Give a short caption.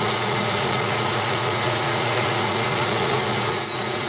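Metal lathe running steadily while a threading tool cuts internal 24 TPI threads in a titanium suppressor tube: a constant machine hum with a few fixed tones.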